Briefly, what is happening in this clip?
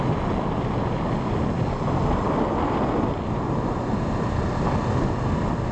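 Steady wind noise buffeting the microphone of a street motorcycle riding at speed along a gravel road.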